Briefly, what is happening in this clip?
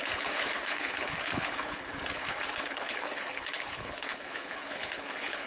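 Mountain bike rolling over loose gravel and rock: tyres crunching and the bike rattling.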